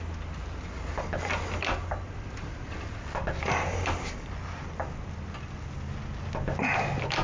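Hydraulic shop press being worked against the pinion of a Toyota Tundra rear differential to press it out of the case: irregular light metallic clicks and clunks, bunched a few at a time, over a steady low hum.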